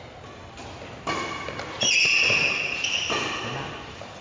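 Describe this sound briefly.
Badminton rally: rackets strike the shuttlecock in a handful of sharp smacks.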